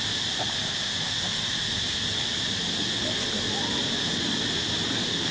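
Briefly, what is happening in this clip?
Steady, high-pitched insect chorus.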